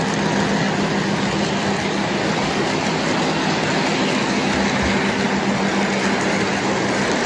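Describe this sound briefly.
Lionel O-gauge model freight cars rolling past on the track.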